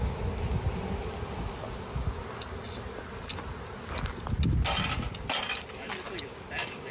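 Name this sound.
honeybee swarm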